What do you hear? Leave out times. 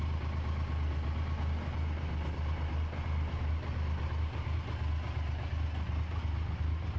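Triumph Trident 750's inline three-cylinder engine idling steadily.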